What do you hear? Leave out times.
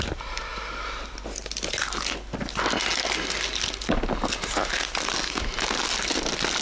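Clear plastic wrap being pulled off a cardboard phone box and crumpled in the hand.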